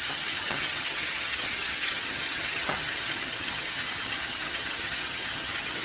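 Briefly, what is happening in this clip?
Ham slices and scrambled egg sizzling steadily in a frying pan.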